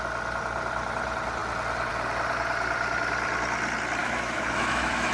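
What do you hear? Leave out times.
Engine of a Matbro Mastiff four-wheel-drive Fordson Major conversion tractor running steadily with a low, even pulse.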